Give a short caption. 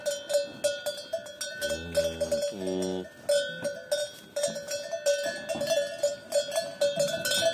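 Cowbells worn by cattle clank and ring without pause as the animals move.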